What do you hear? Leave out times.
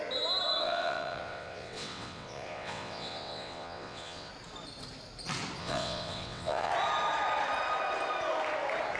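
Indoor volleyball rally on a hardwood gym floor.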